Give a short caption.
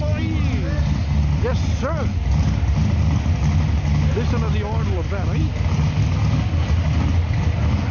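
Loud car engine rumbling steadily at low revs close by, from a modified car on the street, with people's voices over it.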